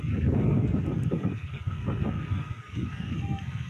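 Wind buffeting the phone's microphone: a loud, uneven low rumble that swells and dips, easing off a little in the second half.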